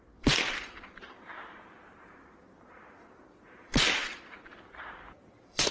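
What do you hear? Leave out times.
Three silenced gunshots, soft sharp cracks each with a short tail.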